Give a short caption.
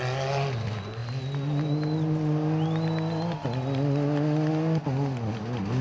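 Off-road rally cars and side-by-side buggies racing at full throttle, one after another. The engine pitch climbs and drops again and again through gear changes, and the sound switches abruptly from one vehicle to the next.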